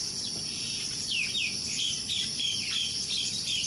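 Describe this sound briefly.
Steady high-pitched drone of insects trilling.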